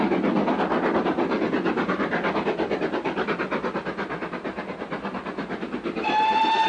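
GWR Modified Hall 4-6-0 No. 6989 'Wightwick Hall' working a train, its exhaust beating in a quick, even rhythm. About five and a half seconds in, its whistle sounds one long, steady blast.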